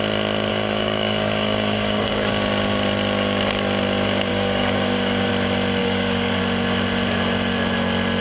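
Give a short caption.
Monkey mini-bike's small single-cylinder four-stroke engine running at a steady cruise, its note drifting slowly up and down with the throttle.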